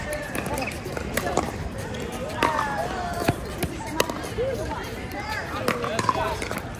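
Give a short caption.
Many voices chattering at the outdoor pickleball courts, with a few scattered sharp pops of pickleball paddles hitting balls.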